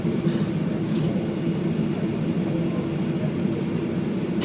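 Boeing 737-800 cabin noise as it taxis: the CFM56 engines' steady low hum at low power, heard from inside the cabin by the wing, with a couple of brief faint clicks.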